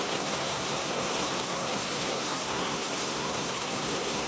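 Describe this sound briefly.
Steady rain sound: an even, unbroken hiss of falling rain, used as the cover track of a subliminal recording.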